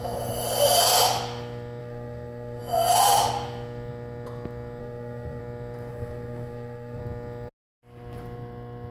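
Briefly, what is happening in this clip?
Steady electrical mains hum, broken by a karate practitioner's sharp, forceful breaths with her strikes in a kata.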